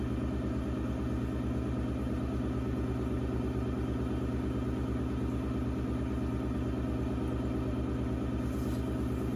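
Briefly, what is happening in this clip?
Electric potter's wheel motor running at a steady speed, a constant even hum.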